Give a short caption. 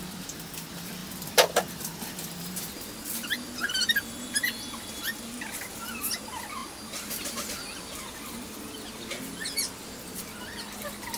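Dry palm-leaf strips rustling and crackling as they are handled and woven by hand.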